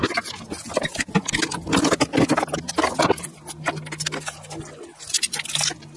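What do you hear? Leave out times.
Irregular clicks, taps and rustles of handling as solar panel cables and their plug connectors are sorted and joined.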